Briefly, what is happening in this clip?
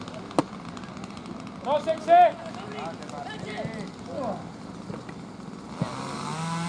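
Shouting voices of players and coaches across an outdoor football pitch.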